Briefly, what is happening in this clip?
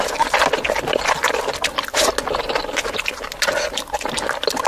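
Close-miked wet eating sounds: chewing and lip smacking on rice and mutton curry, with the squish of fingers mixing rice into the gravy, a dense run of small wet clicks and smacks.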